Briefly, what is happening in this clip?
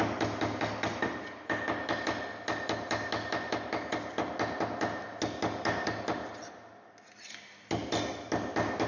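A wooden mallet taps a thin rolled galvanized iron sheet over a round stake, closing it into a cylinder.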